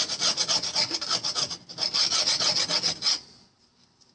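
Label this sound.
metal scraping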